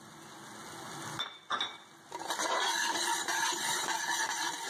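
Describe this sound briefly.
A perforated steel skimmer stirs semolina roasting in hot fat in a steel pot, with quick clinks and metal scraping against the pan. The stirring comes in several stretches that stop abruptly.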